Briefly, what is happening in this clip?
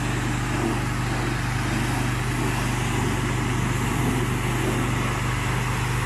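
Gas-engine pressure washer running steadily, with the hiss of its high-pressure water spray striking a lawn mower.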